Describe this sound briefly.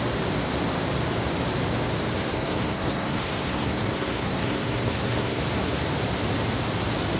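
Night insects, crickets or the like, trilling in a steady, continuous high-pitched chorus.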